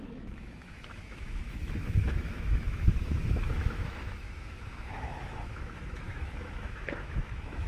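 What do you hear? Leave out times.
Mountain bike riding down a dirt singletrack.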